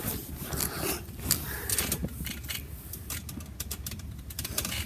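Irregular rustling and light clicks of clothes and the camera being handled on a trampoline mat.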